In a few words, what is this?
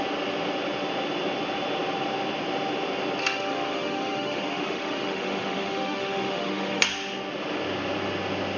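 hammer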